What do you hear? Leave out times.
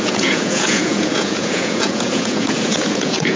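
Scattered light clicks and taps.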